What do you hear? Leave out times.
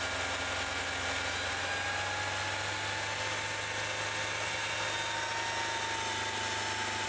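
VW Vanagon 1.9 L water-cooled flat-four (wasserboxer) engine idling.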